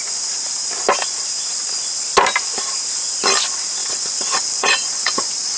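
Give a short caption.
A steady high drone of insects.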